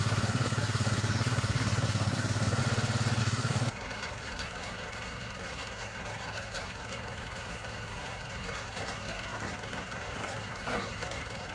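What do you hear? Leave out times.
John Deere compact tractor engine idling steadily.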